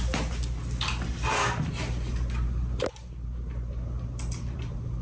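Steady low room hum with a few light clicks from computer keyboard typing, a brief rustle, and one sharp knock about three seconds in.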